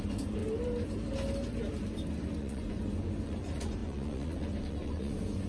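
Inside a Scania OmniCity city bus under way: the ventilation fan drones loudly and steadily over a low rumble from the running bus, drowning out the engine.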